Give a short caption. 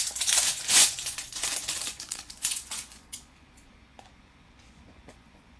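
Bowman Chrome trading cards being handled by hand.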